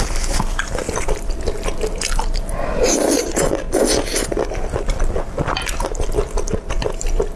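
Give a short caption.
Close-miked chewing of thick rice noodles in a spicy sauce, with dense wet mouth clicks throughout. A louder slurp comes several times, as a mouthful of strands is sucked in.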